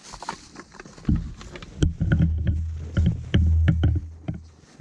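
Footsteps crunching through deep snow in an irregular walking rhythm, with a few low rumbles on the microphone.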